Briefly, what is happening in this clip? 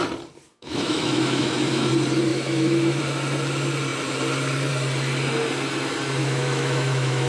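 Countertop blender running, blending a pink fruit smoothie: a loud, steady motor hum with churning.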